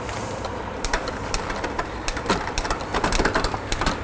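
Mountain bike's Shimano drivetrain turning in a work stand, the rear wheel spinning: the chain runs over the cassette and rear derailleur with irregular light clicks and ticks, several a second.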